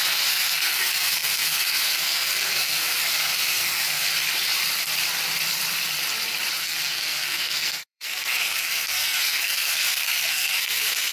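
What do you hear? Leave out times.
Whole spices and curry leaves sputtering in hot oil in a pan, in short clips broken by abrupt cuts.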